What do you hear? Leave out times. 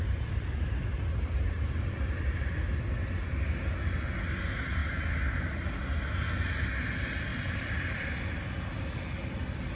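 Airliner's engines after take-off: a loud rumble that fades steadily as the aircraft climbs away.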